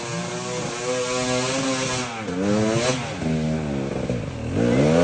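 Husqvarna dirt bike engine revving up and down on a steep, muddy trail. The pitch dips and climbs again a few times, and it grows louder near the end as the bike comes close.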